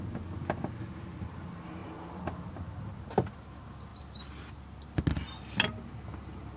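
Scattered clicks and taps of a screwdriver and screws against the plastic door card of a Jaguar X-Type as its screws are refitted, with a sharper knock a little after five and a half seconds in.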